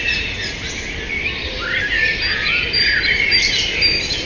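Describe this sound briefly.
Many birds chirping and singing at once, a steady chorus of short calls and trills.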